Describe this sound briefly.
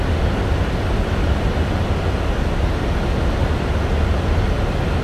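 Steady flight-deck noise of a Boeing 747-400 on approach: a constant low rumble of airflow and engines.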